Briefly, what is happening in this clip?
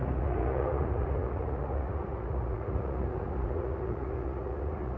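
Boeing 787-9 jet engines at takeoff thrust during the takeoff roll.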